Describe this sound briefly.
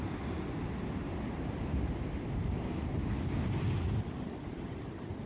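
Ocean surf breaking and washing over a rocky shore, a continuous rushing wash.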